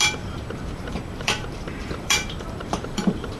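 Spoon clinking against a glass salad bowl while stirring a salad: three sharp clinks with a short ring, about a second apart, then a few fainter taps near the end.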